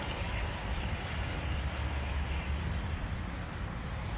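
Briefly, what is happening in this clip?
Steady low rumble of background noise with no clear tone, wavering slightly in level, and a few faint clicks.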